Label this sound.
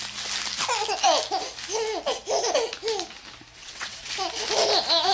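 baby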